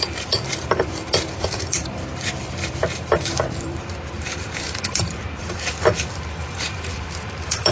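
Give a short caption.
Scattered light clicks and taps of kitchen handling: metal tongs, a fried pork cutlet lifted from a paper-lined air-fryer basket, and a ceramic plate set on the counter.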